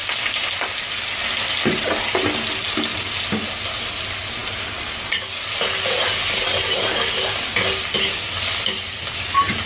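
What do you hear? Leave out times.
Wooden pestle pounding spices in a wooden mortar, a quick run of about ten dull strikes.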